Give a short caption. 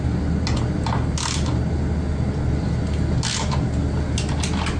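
Scattered, irregular metallic clicks and short rasps of a hand socket driver working the bolts of a motorcycle's rear brake caliper, over a steady low hum.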